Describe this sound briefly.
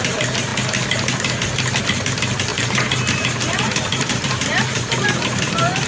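Model stationary steam engines running on display, giving a rapid, steady clicking over a low hum.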